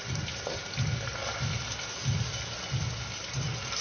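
Chopped onions, green chillies and cumin sizzling as they fry in oil in a pressure cooker, a steady hiss with soft low pulses about every two-thirds of a second.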